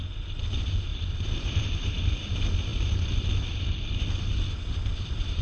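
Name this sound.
wind noise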